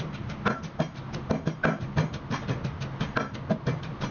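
Wooden pestle pounding shallots, salt and shrimp paste in a clay mortar, about four strokes a second in a steady rhythm, grinding Thai curry paste.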